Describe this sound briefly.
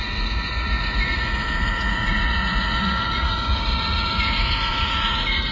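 HO scale model freight train rolling along the track, with a steady mechanical whine and rattle of running gear and wheels on rail.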